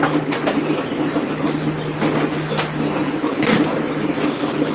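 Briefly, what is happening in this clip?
Kitchen clatter: a few clicks and knocks of things being handled and set down on the counter.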